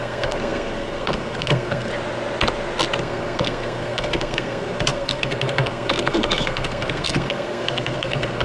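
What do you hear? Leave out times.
Computer keyboard being typed on.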